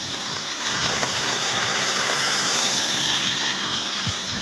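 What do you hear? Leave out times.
Heavy monsoon rain pouring down onto a wet road, a steady hiss, with passing traffic: tyres swishing through standing water and vehicle engines.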